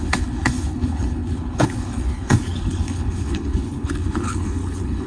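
An emptied honeybee nuc box being knocked, upside down over the open hive, to tap the last bees out. There are two lighter knocks about half a second in, then two louder ones over the next two seconds.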